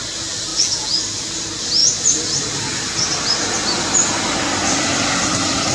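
Small birds giving short, high, upswept chirps, about eight scattered through the first few seconds, over a steady low background rumble.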